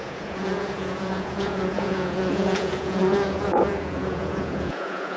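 A flying insect buzzing steadily, a low even hum, with one sharp click a little before four seconds in.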